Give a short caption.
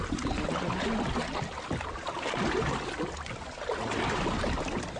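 Water rushing and lapping against the hull of a small moored fishing boat (bangka) in a strong current, an irregular wash with scattered small slaps and knocks.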